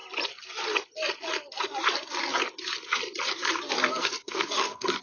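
Hand-milking a Kankrej cow: milk squirting from the teats into a steel pail in a quick, uneven rhythm, about three squirts a second.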